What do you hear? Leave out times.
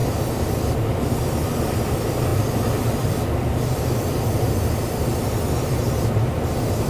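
Airbrush spraying a light mist of paint with a steady hiss, over the steady running of a spray-booth extractor fan. The spray's hiss breaks off briefly a few times as the trigger is let up.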